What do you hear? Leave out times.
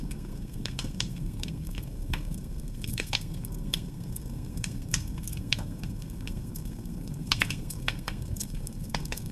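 Birch logs burning in a fireplace: irregular crackles and sharp pops over a steady low rumble of flame.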